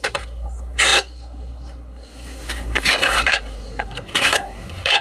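Knife point scraping across a natural roofing slate, scoring the line where it will be cut to size, in several short strokes; the loudest comes about a second in and a longer run around three seconds in.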